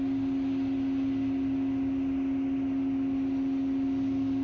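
Loud, steady machinery hum from the container ship's own onboard machinery: one strong constant tone with fainter tones above it over a low rumble, unchanging throughout.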